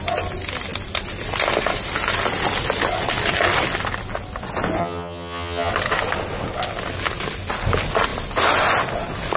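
Dry, dusty dirt with small hard lumps poured by hand into a bucket and crumbled between the fingers: a dry hiss full of small clicks, swelling louder several times as fresh handfuls fall.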